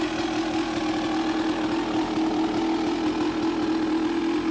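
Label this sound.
dirt bike engine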